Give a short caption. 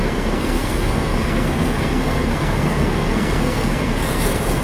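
Interior sound of a Hong Kong double-decker electric tram.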